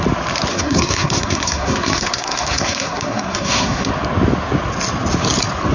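A Match Attax trading-card packet being opened by hand: irregular crinkling and rustling of the wrapper, with the stack of cards scraping as it slides out.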